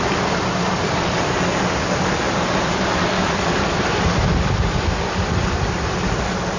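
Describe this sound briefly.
Pond spray fountain running, its falling water giving a steady splashing hiss.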